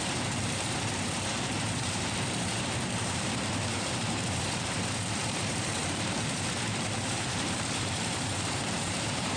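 The several supercharged V8 engines of a multi-engine modified pulling tractor idling together, loud and steady, with the tractor standing still before a pull.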